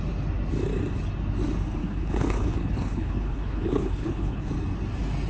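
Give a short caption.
A long-haired ginger Munchkin cat purring very loudly and steadily while being stroked, the purr a sign of contentment at the petting.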